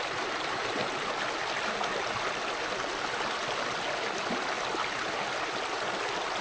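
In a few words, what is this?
stream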